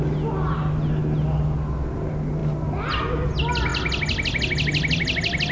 Richview Ave, Toronto, ON, Canada - Cardinal Singing on Sunny Day
Cardinal singing on a sunny day on a quiet street.
Ontario, Canada